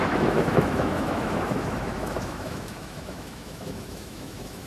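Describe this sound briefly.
Thunderstorm: steady rain with rolling thunder.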